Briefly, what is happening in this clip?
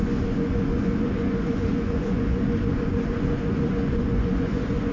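Steady mechanical hum and low rumble with a constant mid-pitched tone.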